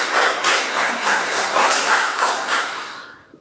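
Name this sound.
applause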